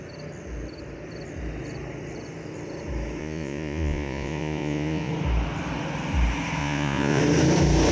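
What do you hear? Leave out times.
Airbus A321's twin CFM56 turbofan engines at climb power, the jet noise swelling steadily louder as the airliner climbs toward and over the listener.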